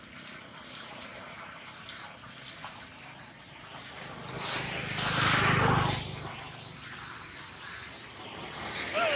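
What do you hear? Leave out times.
Steady high-pitched outdoor insect chorus.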